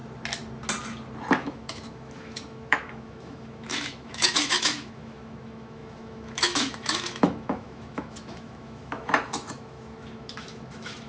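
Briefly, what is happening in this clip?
Ice and bar tools clinking against a cocktail glass and a copper shaker tin.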